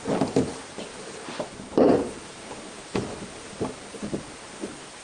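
Bar clamps being worked on a wooden sled fence: a few light clicks and knocks of metal and wood. The loudest is a sharp knock about two seconds in.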